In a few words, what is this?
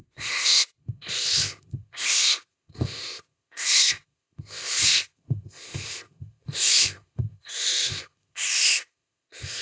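barn owlet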